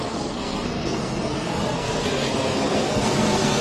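Aircraft passing overhead at night, a steady engine roar that grows slightly louder.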